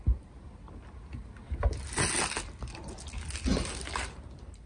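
Plastic packaging crinkling and rustling in two short bursts, about two seconds in and again near four seconds, with a soft knock at the start: handling noise as the camera on its grip is picked up among the wrapping.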